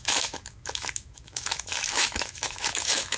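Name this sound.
card wrapper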